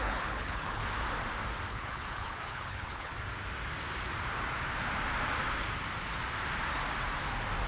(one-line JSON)
{"title": "essen, emscherstraße, unter autobahnbrücke - Essen, Emscher street under highway bridge", "date": "2014-04-09 08:00:00", "description": "A second recording at the same spot - some years later\nEine zweite Aufnahme am selben Ort, einige Jahre später\nProjekt - Stadtklang//: Hörorte - topographic field recordings and social ambiences", "latitude": "51.51", "longitude": "7.03", "altitude": "43", "timezone": "Europe/Berlin"}